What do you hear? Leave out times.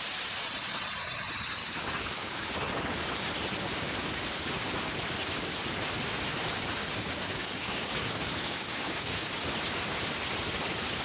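Vevor Cut 50P plasma cutter cutting 3/16-inch steel flat bar at 25 amps and 60 PSI, with a steady loud hiss of air and arc.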